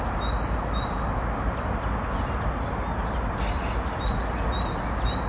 From the edge of the bridge, Prague, Czechia - From the edge of the bridge
From the edge of the bridge the traffic, trains and planes completely dominate the soundscape. However you are standing the same height as the tree tops. Birds singing or calling can be quite close and clear to hear. On this track is a chiffchaff and more distant goldfinches and great tits. The thumping sounds is wind ruffling the microphones.